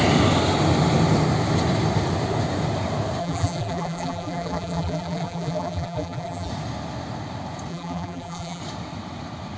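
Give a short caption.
Freight train of oil tank wagons rolling past, with rapid irregular clicks of wheels over rail joints and two short wheel squeals.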